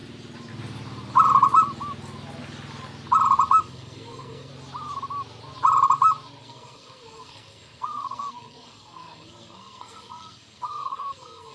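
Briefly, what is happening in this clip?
Zebra dove (perkutut) singing.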